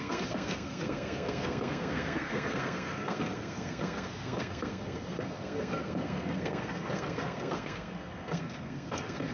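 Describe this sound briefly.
Steam-hauled train of passenger coaches rolling past, the wheels clicking regularly over the rail joints. The rumble fades steadily as the train draws away, leaving the clicks of the last coaches.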